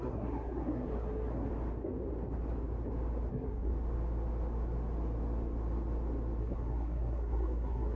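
Running sound of a Shizuoka Railway 1000 series resistance-controlled electric train heard from inside the car: a loud, steady rumble from the wheels and track with a low hum from the running gear.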